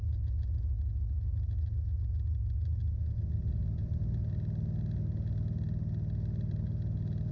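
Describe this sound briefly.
1970 Plymouth Duster's 440 big-block V8 heard from inside the cabin while driving.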